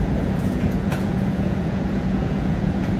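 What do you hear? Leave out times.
TTC streetcar running along its rails, heard from inside the car: a steady rumble of wheels and motors with a low hum, and a few faint clicks.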